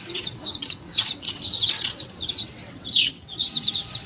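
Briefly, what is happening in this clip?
Several baby chicks peeping nonstop, a rapid overlapping stream of high, downward-slurred peeps.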